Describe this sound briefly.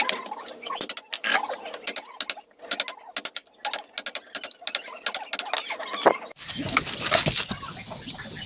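Chisel being struck into wood with a mallet during hand carving.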